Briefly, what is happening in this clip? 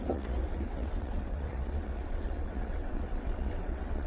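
Vehicle driving along a rough gravel track, heard from inside the cab: a steady low rumble of engine and tyres on stones, with occasional knocks and rattles from the bumps.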